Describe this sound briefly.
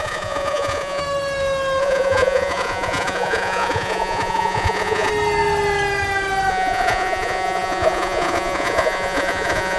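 Several fire truck sirens sounding together.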